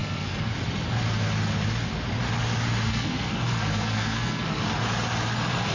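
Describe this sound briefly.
Heavy military vehicles driving by with their engines running.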